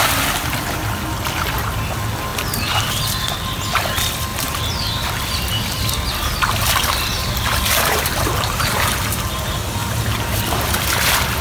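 A cast net splashing down onto shallow water just after the start, followed by intermittent splashing and sloshing as the net is gathered in by hand and the fisherman wades through the water.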